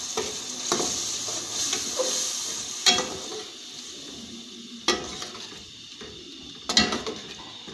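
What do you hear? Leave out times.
A masala of onions, tomatoes and spices sizzling in a steel kadai with a little water, stirred with a spatula.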